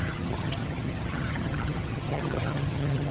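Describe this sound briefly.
Steady low motor drone with a constant pitch, with a few faint short ticks over it.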